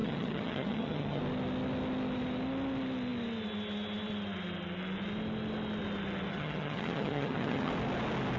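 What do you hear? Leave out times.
An FPV aircraft's electric motor and propeller whining close to the onboard camera.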